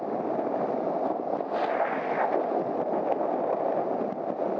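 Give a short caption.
Steady rush of wind and engine noise from a Honda CBR250R motorcycle being ridden at speed, holding an even pace with no pauses.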